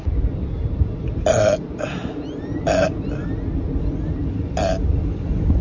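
A woman burping three short times, a second or two apart, gas brought up by gulping a carbonated soda.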